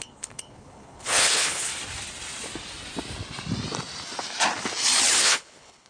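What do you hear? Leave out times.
Rustling and footsteps on the ground.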